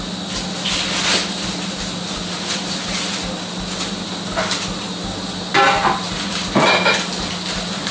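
A metal oven baking tray being handled, clanking twice with a brief ring, about five and a half and six and a half seconds in. There are lighter knocks before it, over a steady low hum.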